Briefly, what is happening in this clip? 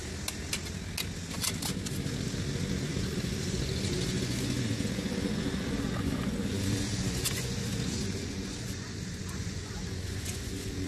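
A steady engine hum.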